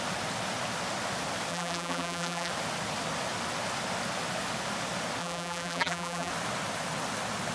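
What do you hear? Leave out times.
Steady rush of a shallow forest creek running over stones and small rapids, an even wash of water sound with no other events.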